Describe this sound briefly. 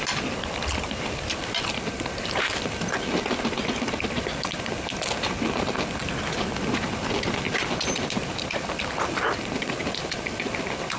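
Close-miked mouth sounds of a person eating soft mousse cake: chewing with scattered sharp lip smacks and clicks.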